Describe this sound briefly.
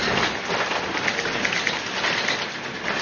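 Scania K280UB bus on the move, heard from inside: its 9.3-litre five-cylinder diesel runs steadily while the body and fittings give off many quick, irregular rattles and clicks.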